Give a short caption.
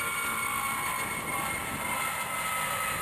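Lockheed C-5A Galaxy's four General Electric TF39 turbofans at climb power after a touch and go.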